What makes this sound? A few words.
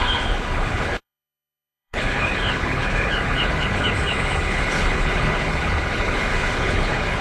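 traffic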